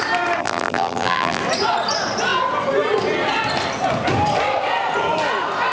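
A basketball bouncing on a hardwood gym floor during play, among the voices of players and spectators echoing in the gym.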